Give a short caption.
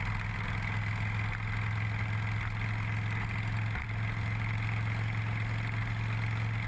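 Cruiser motorcycle engine running steadily while riding along a road, with wind noise over the microphone.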